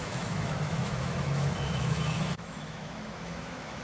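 A motor vehicle's engine running steadily with a low hum under a broad noise; the sound drops abruptly about two and a half seconds in and carries on more quietly.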